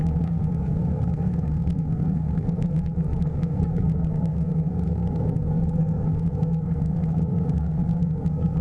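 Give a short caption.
Steady low rumble of wind and road vibration on a bicycle-mounted action camera as the bike rolls along.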